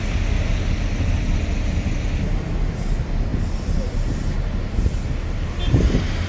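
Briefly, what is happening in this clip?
Diesel city buses idling and running nearby, a steady low rumble.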